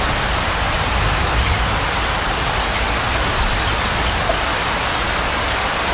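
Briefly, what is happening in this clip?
Steady rain falling, with a low rumble underneath.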